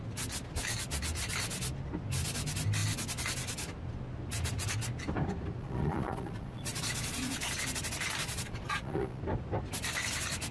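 Rust-Oleum Bright Coat metallic aluminum aerosol spray paint hissing from the can's nozzle in repeated bursts of up to about two seconds, with short pauses between them. There is a brief knock about six seconds in.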